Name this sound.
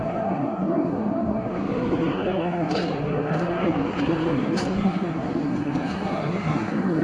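room ambience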